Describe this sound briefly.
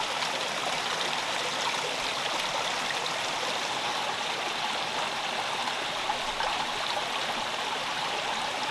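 Small shallow forest stream running over rocks, a steady rush of water.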